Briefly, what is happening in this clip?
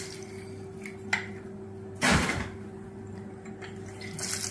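A hand-held hinged plastic citrus press squeezing limes over a stainless steel mixing bowl. About a dozen sharp clacks and knocks come at irregular intervals.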